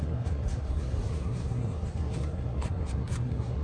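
Soft paper rustling and brushing as a foam ink blending tool is rubbed along the edges of a paper envelope, with a few faint light taps.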